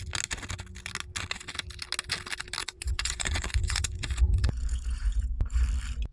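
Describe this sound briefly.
Close-miked paper crafting: sheets of patterned paper and torn white paper being handled, rubbed and pressed flat, with an adhesive tape runner drawn across the paper.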